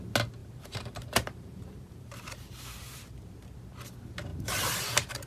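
Sliding-blade paper trimmer cutting patterned paper: a few sharp clicks as the sheet and blade carriage are set, then the carriage scraping along its track, softly about two and a half seconds in and louder about four and a half seconds in.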